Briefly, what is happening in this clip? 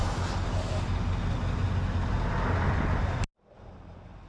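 A motor vehicle engine idling with a steady low hum.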